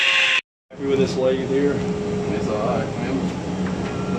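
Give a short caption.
Table saw running and ripping through a thick wooden block.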